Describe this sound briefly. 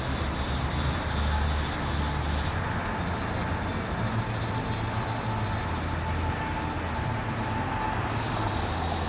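Steady road traffic and engine noise.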